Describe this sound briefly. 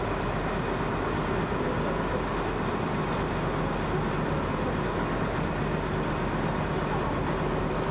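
Interior running noise of a KiHa 200 diesel railcar under way through a tunnel: a steady drone of engine and wheels on rail.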